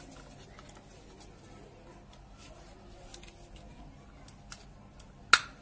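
Small plastic clicks and scrapes as a tester screwdriver pries at the plastic impeller cover of an air cooler's water pump, with one sharp, louder click about five seconds in.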